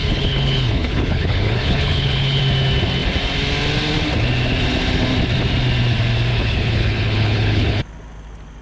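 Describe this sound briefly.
MV Agusta Turismo Veloce Lusso's three-cylinder engine under way, revving up and down through the gears over wind noise.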